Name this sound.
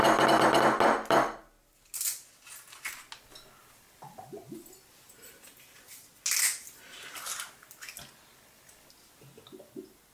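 glass bottles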